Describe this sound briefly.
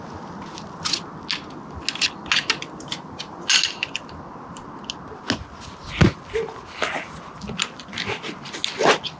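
Camp gear being packed away by hand: rustling of tent fabric and pack material with many short, sharp clicks and knocks.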